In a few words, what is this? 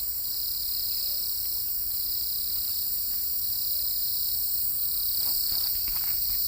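dove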